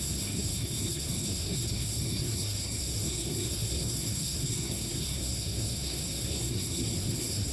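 Night insects chirring steadily, a high pulsing trill, over a low steady rumble.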